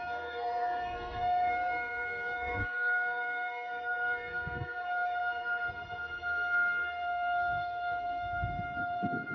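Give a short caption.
Federal Signal 2001-130 rotating outdoor warning siren sounding its steady alert tone, rising and falling in loudness as the horn turns.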